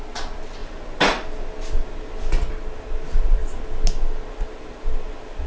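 Handling noise from a camera being positioned and mounted: a scatter of sharp clicks and knocks, the loudest about half a second in, with low rumble from the camera being moved, over a steady low hum.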